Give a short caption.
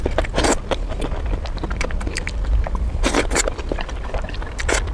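Close-miked eating of wide flat noodles in chili oil: slurping and chewing.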